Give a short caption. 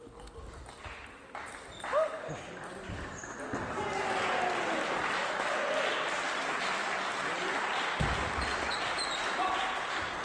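Table tennis balls clicking off bats and tables in a reverberant sports hall, with players' voices and shouts.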